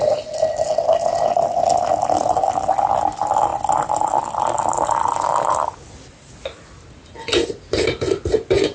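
Water poured from a kettle into a stainless steel vacuum flask, the pitch of the pour rising steadily as the flask fills. The pour stops about five and a half seconds in, followed by a few clicks and scrapes as the flask's stopper is screwed on.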